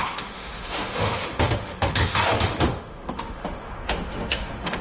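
Metal clanks and clicks from a bench snap press as its lock is disengaged and the press is worked up off a transmission input drum, releasing the apply-piston return spring. The loudest knocks bunch together in the first half, followed by a few sharp clicks.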